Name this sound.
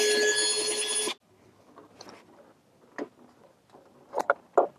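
drill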